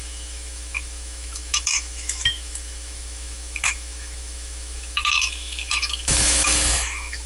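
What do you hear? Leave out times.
A Welsh corgi eating raw cabbage leaves off a plate: scattered crisp crunches and clicks of chewing.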